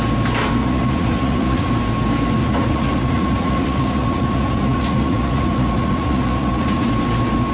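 A pressure washer's hose reel being hand-cranked, its thin high-pressure hose winding on with a few faint light clicks and knocks, over a steady low room hum and a faint steady high tone.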